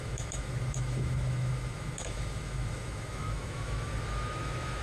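Computer mouse button clicking faintly a few times, single and paired clicks, as keys are picked on an on-screen keyboard, over a faint steady electrical whine.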